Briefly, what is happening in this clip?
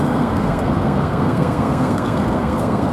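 VL15 DC electric locomotive running light across a steel truss railway bridge: a steady low rumble that slowly fades as it draws away.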